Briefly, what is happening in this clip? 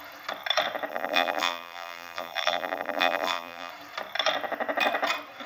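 Amplified homemade sound box, a metal plate fitted with springs and a small mechanism, played through an effects pedal.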